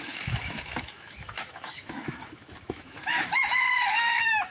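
A rooster crows once, about three seconds in: a single drawn-out call lasting about a second and a half that drops in pitch at the end. Before it come faint clicks and rustles of packaging being handled.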